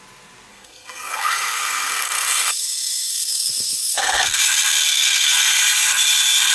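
Band saw running and cutting through a wooden board, a loud steady hissing rasp. It changes abruptly twice where clips are joined, and cuts off suddenly near the end.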